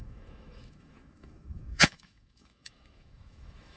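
A single pistol shot fired at close range into the dry grass, about halfway in, sharp and loud. A much fainter click follows a moment later.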